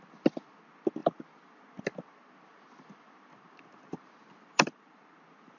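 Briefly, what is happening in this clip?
Computer keyboard being typed on: irregular keystroke clicks, some in quick runs and some single, with pauses between.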